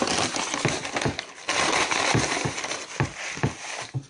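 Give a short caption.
A person chewing a McDonald's Junior Chicken sandwich, with short scattered crunches and pauses.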